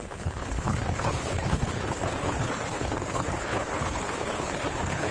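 Steady rain falling, a dense hiss of many small drop hits.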